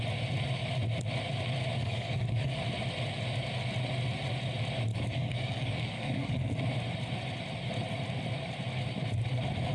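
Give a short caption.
Continuous, steady road and wind noise of a bicycle ride in traffic, with a few faint clicks.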